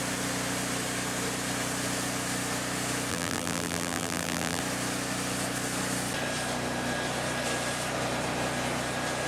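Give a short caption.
A small engine running steadily at one speed.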